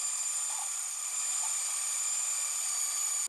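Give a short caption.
Band saw running with a steady high-pitched whine as its blade cuts a chestnut-wood handle block.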